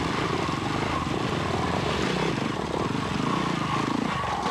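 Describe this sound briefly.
Engine running steadily.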